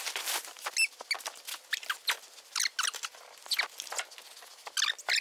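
Clear plastic wrap being pulled and crumpled off a large subwoofer cabinet, crackling and rustling in quick, irregular bursts.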